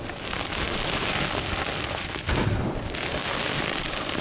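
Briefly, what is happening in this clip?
Hands scooping and squeezing heaps of loose, crumbly powder.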